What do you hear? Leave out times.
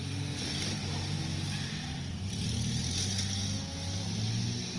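Engines of several battered race cars running laps on a paved oval, revving and passing one another. Their pitch shifts up and down throughout.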